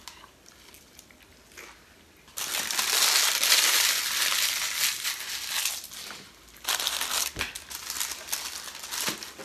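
Paper taco wrappers and sauce packets crinkling and rustling as they are handled. It starts about two and a half seconds in, pauses briefly near seven seconds, then carries on.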